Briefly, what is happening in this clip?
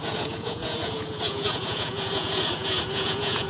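A homemade RC tractor's small electric motor and gearbox whining with a rapid gear rattle as it drags a disc plough through dirt. The whine sinks slowly in pitch as the motor labours under the load.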